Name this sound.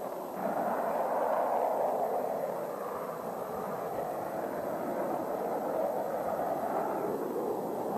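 aircraft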